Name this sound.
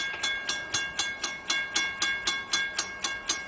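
crossing bell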